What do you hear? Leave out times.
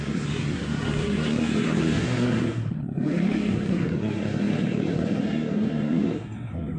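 A motor vehicle engine running loud and close.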